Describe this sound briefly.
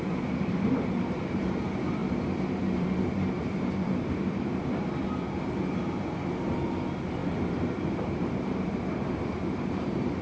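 Steady drone of airport ramp machinery around a parked jet airliner: a low hum with a faint high whine held over it, unchanging.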